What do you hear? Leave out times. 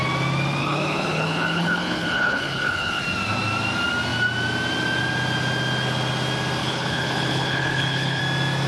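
Twin-turbocharged 6.4-litre HEMI V8 of a 2013 Dodge Challenger SRT8 running on a chassis dyno: the revs climb and drop several times.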